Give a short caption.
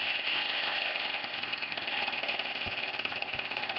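A spinning prize wheel ticking rapidly as it turns.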